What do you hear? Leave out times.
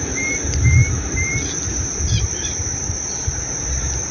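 Insects calling in a steady high drone.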